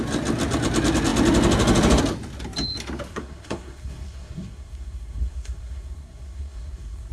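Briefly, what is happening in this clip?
Electric sewing machine stitching a seam in quilt pieces.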